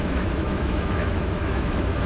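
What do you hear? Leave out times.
SNCF BB 67400 diesel locomotive heard from inside its driving cab, with the engine running and continuous wheel-and-rail rumble at speed.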